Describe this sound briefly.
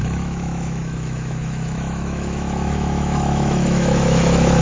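SYM Trackrunner quad bike's engine running as it is ridden over rough ground. The engine note rises and falls with the throttle, and the sound swells and fades as the quad drives away and comes back.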